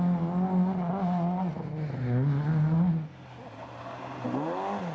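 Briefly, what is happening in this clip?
Lada 2107 rally car's engine revving hard, its pitch climbing and dropping again and again through gear changes and lifts around the corners.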